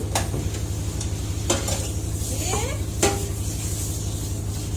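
Sambal chili paste frying in a wok with a steady sizzle, while a spatula stirs and knocks against the wok about every second and a half, over a steady low hum.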